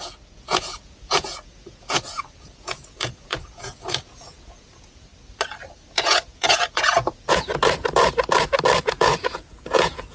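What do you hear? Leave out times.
Kitchen knife chopping onion on a plastic cutting board.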